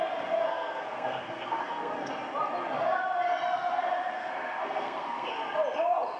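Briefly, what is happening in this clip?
Basketball game sound from an old videotape played back on a TV: a ball bouncing on a gym floor over a steady background of many voices from the crowd and players in the hall.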